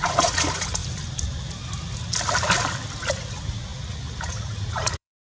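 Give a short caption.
Water sloshing and splashing as macaques swim and wade in a shallow canal.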